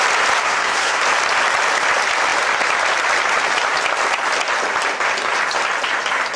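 Audience applauding: dense, steady clapping that thins into separate, scattered claps near the end.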